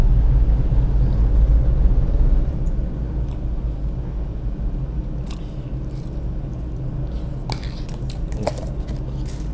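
ASD tug's diesel engines running with a steady low hum, quietening about two and a half seconds in. A few light clicks and knocks come later.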